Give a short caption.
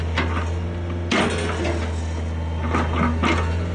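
Hitachi ZX50 mini excavator running, its diesel engine holding a steady low drone while the hydraulics work the boom, arm and bucket.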